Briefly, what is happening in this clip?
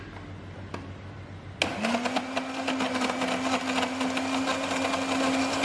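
A few clicks and knocks as the lid goes onto a countertop electric blender.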